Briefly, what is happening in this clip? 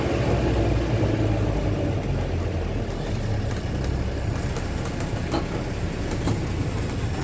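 Bus engine and road noise heard from inside the cabin, running steadily on a winding hill road.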